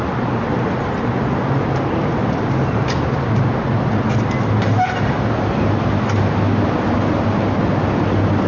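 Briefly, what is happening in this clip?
Steady traffic noise.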